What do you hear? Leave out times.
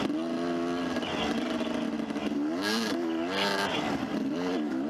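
Dirt bike engine running under load while climbing a steep dirt hill.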